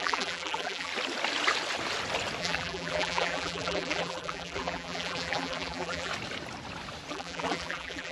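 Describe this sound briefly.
Small waves lapping and splashing irregularly against the rocks of a breakwall.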